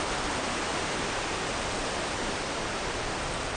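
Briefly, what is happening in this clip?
Steady rushing noise of a moving e-bike ride over a wet bridge deck above a flowing river, with wind, wet tyres and running water blended into one even hiss.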